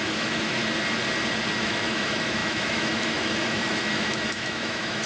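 Protective plastic film being peeled off a laser-cut 3 mm acrylic piece in one long steady pull: a continuous hissing rip with a thin, steady high whine, and a few small crackles near the end.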